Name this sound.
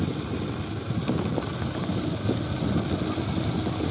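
wind noise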